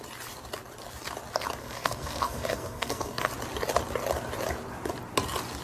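Wooden spoon stirring sugar, oil and eggs together in a glass mixing bowl, with irregular light clicks of the spoon against the glass.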